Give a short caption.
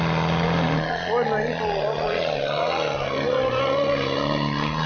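Modified diesel tractor engine running hard under load while dragging a disc harrow. Its pitch wavers up and down over and over as the revs surge and sag.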